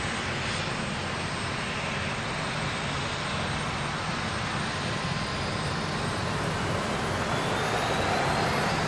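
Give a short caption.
Marine Corps VIP helicopter's turbine engines running with a steady high whine.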